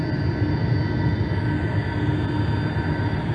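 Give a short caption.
Boeing 747-400 freighter's four jet engines at taxi power: a steady rushing noise with a whine held on several pitches.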